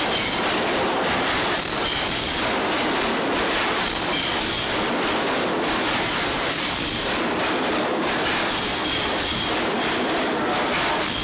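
R160B subway train rolling along the platform, its wheels clattering over the rail joints with high-pitched metal squeals that come and go.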